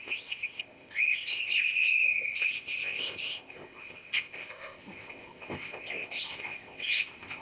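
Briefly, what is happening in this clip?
Pineapple green-cheeked conures in an aviary: scattered short chirps and clicks.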